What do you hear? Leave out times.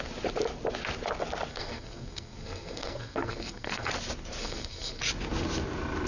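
Pages of a paperback book being handled and turned: scattered small paper crinkles and clicks over a quiet room hum.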